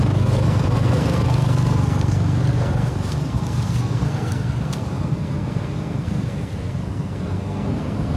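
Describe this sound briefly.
Road traffic passing.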